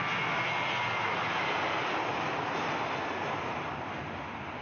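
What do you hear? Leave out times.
Boeing 737-800's CFM56-7B turbofan engines at takeoff thrust as the jet rolls down the runway, rotates and lifts off.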